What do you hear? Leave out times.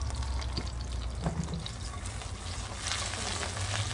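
A breast of meat and garlic cloves sizzling in hot oil in a nonstick frying pan.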